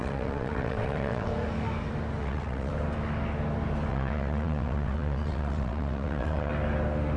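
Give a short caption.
Steady low machinery hum from the cruise ship, a drone made of several fixed low tones.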